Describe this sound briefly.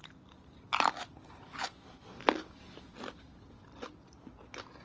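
A person chewing a mouthful of baked oyster topped with fish roe and green onion: many small sharp clicks.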